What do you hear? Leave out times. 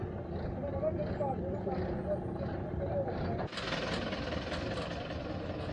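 Truck engines running, with people talking in the background.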